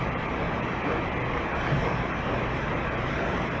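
Steady rushing noise with a low rumble underneath, like passing road traffic, holding at an even level.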